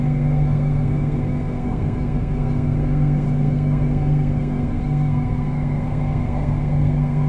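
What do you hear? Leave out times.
Steady mechanical hum and low rumble inside a passenger train's sleeping-car compartment as the train pulls slowly out of the station, with a constant low drone and a thin steady whine above it.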